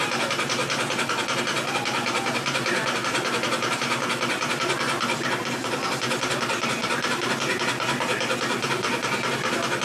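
Golden retriever panting rapidly and evenly with its mouth open and tongue out, shedding heat to cool off.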